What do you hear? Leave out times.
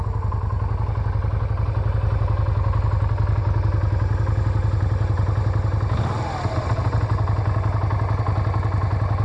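Yamaha Virago 125's small air-cooled V-twin idling steadily through its stock, undrilled exhaust, with a deep even hum.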